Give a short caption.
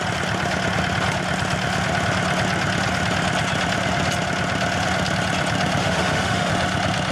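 Engines of a tracked water-well drilling rig running steadily under load while the hole is drilled, with a few brief dips in level.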